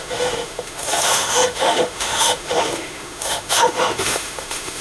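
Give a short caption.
A long wooden log scraping and rubbing as it is dragged and handled, mixed with footsteps rustling through dry fallen leaves, in short irregular bursts.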